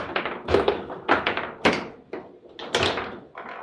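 Foosball table in play: an irregular run of sharp knocks and clacks as the ball is struck by the figures on the rods and bounces off the table walls, several a second.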